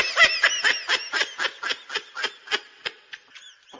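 A man laughing in a long run of quick bursts, about five a second, that fade out near the end.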